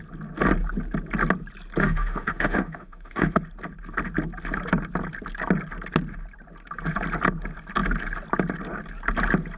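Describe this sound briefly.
Water slapping and splashing against a stand-up paddleboard, heard from a camera on the board.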